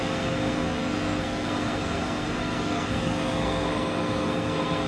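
Steady machine hum and hiss with several held tones, from the public aquarium's pumps and tank-filtration equipment.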